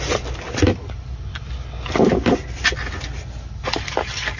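Handling noise of a paperboard tea-light carton and a cardboard box being moved and set back in place: a few soft knocks and rustles, the loudest about two and a half seconds in, over a low steady hum.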